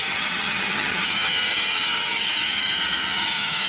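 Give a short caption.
Angle grinder cutting metal, running under load with a loud, steady grinding noise.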